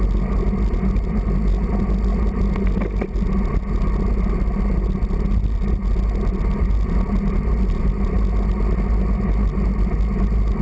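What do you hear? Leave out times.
Wind rushing over the microphone of a handlebar-mounted camera on a road bike at racing speed: a loud, steady, deep rumble.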